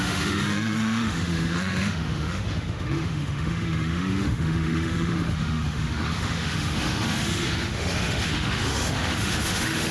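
Several motocross dirt bikes' engines revving on a dirt track, their overlapping pitches rising and falling as the riders work the throttle through corners and jumps.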